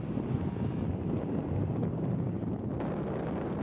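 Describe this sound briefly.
BMW X6 M's twin-turbo V8 driven at speed on a track, its engine note mixed with heavy wind and tyre rush.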